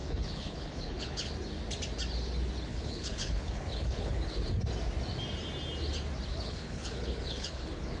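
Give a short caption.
Sparrows chirping in a tree: many short, quick chirps scattered throughout.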